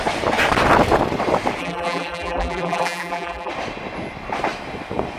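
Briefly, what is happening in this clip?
A long freight train of container wagons rolling past at speed: a continuous rumble with irregular clickety-clack and knocks from the wheels over rail joints.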